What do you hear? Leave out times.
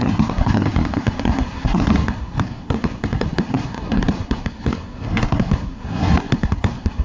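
Aerial fireworks display going off.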